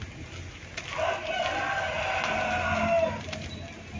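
A rooster crowing once, faint: a single long call of a little over two seconds.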